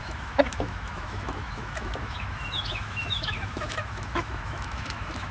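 Backyard chickens clucking quietly around a hand offering bread, with a few sharp clicks and a short run of high chirps about two and a half seconds in.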